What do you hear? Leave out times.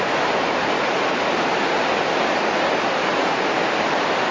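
Steady rushing of the Arize river flowing through the cave, an even noise that holds at one level throughout.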